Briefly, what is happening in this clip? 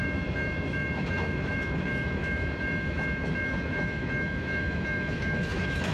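Long freight train's wagons rolling past close by: a steady, heavy rumble of wheels on rail with occasional clicks and clunks, and a steady high-pitched tone sitting over it.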